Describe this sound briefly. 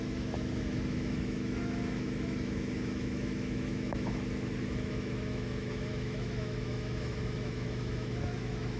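PSI Turncrafter Commander variable-speed wood lathe running, a steady electric motor hum with several pitches.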